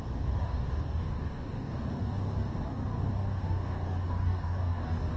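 Road traffic with a steady low engine rumble, among it a chopper trike powered by an air-cooled Volkswagen Beetle engine riding alongside.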